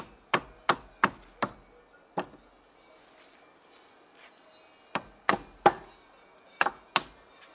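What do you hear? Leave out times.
Hand hammer knocking wood and stone into place while patching a hole in a dry-stone wall: sharp knocks in runs of several quick blows, with pauses between the runs.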